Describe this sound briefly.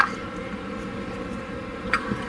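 A round needle file scraping inside a hole in a plastic model hull: a handful of short, sharp scrapes at irregular intervals as the hole is widened to take a 5 mm magnet, over a faint steady hum.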